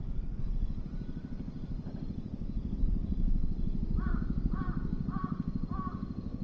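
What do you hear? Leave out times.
A crow cawing.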